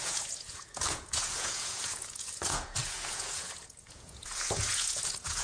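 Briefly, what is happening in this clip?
A very wet dish towel being slapped down and wiped across a wooden table.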